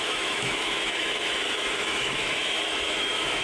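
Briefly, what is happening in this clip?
Aicok electric hand mixer motor kneading flour dough with dough hooks.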